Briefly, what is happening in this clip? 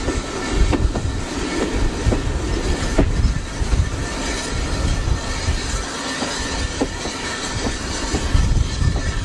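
A railway carriage in motion, heard from its open window: a steady running rumble, with the wheels clicking over rail joints now and then.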